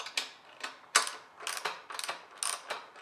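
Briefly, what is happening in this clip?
A wrench working a moped's rear axle nut and chain adjuster to take up a loose drive chain. Metallic clicking.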